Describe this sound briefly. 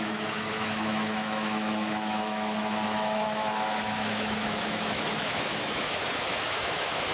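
Mitsubishi MU-2's Garrett TPE331 turboprop engine running on the ground for an engine test.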